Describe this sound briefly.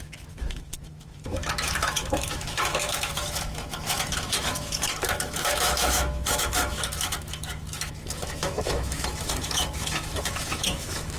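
Thin slotted sheet-metal exhaust repair clamp being bent and wrapped by hand around an exhaust pipe.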